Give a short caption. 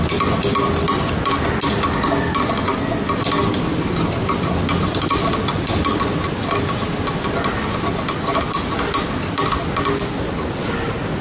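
Glass stirring rod clinking against the inside of a glass test tube in a quick, irregular run of light ticks, stirring copper(II) sulfate powder into ethanol.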